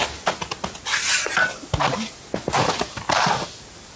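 Footsteps crunching in snow on lake ice, a run of irregular steps with a few sharper clicks, stopping shortly before the end.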